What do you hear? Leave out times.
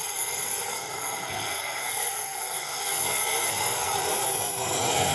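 Small gas turbine engines of a radio-controlled Me 262 model jet whining at taxi power.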